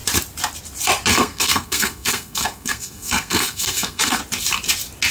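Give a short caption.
A Lenormand oracle card deck being shuffled by hand.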